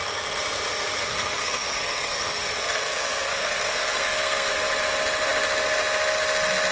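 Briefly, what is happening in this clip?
A small electric motor and plastic gears in a Lego rotary snow plow model spin its rotary blades with a steady whirring whine.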